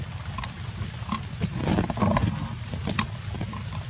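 A macaque's low grunting call, loudest about two seconds in, over a steady low background noise with scattered sharp ticks.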